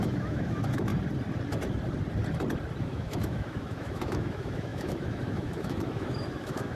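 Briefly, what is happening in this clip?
Miniature-gauge train running along its track, heard from on board a riding car: a steady rumble of wheels on rail with frequent short clicks over the rail joints.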